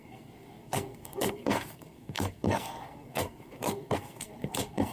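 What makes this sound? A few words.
slime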